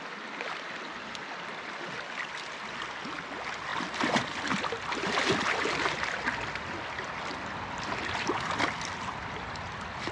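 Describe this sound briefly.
River water rushing and rippling close to the microphone, broken by several short splashes from a hooked trout thrashing at the surface while being played in.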